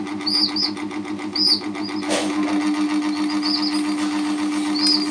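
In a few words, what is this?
chick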